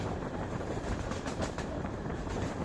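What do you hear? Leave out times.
Passenger train coach running on the rails, wheels rumbling with many short clicks and clatters.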